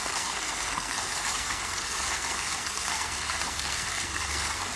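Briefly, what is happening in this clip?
Water from a stone park fountain jetting up and splashing down its concrete blocks into shallow basins: a steady rush of falling water.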